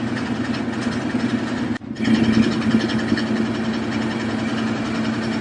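A steady mechanical hum, like a small motor running, that cuts out for a moment about one and a half seconds in.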